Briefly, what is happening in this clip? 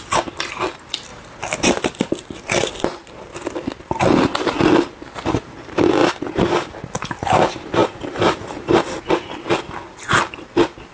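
Ice cubes coated in matcha powder being bitten and chewed close to a clip-on microphone: a dense run of sharp, crisp cracks and crunches.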